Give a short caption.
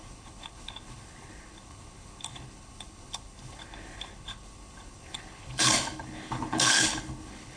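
A socket ratchet tightening a fitting on a scooter brake hub.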